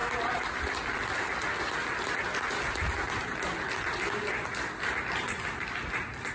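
Congregation applauding, with sharp single claps close by over the general clapping, dying away near the end.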